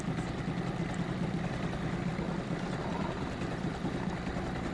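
Outboard motor of an inflatable boat running at a steady, even speed while trolling, with water and air noise over it.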